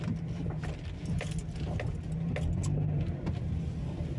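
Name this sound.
car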